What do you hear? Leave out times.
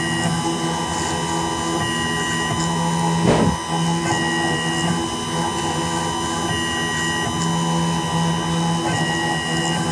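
Small CNC milling machine running as its spindle mills the bare chip area of an iPhone logic board: a steady mechanical hum made of several level tones.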